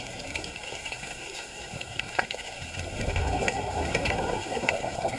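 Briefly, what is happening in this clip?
Scuba diver breathing through a regulator underwater.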